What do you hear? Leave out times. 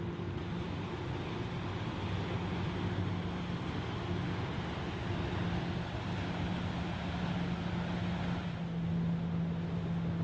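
Car ferry's engines and thrusters running as it manoeuvres onto the berth: a steady loud drone whose pitch and strength shift a few times as power changes, over the rush of churned water.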